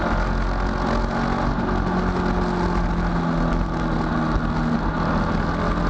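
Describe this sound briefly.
Datsun 510 race car's four-cylinder engine running hard under racing load, heard from inside the stripped cabin. Its pitch rises and dips with throttle and speed.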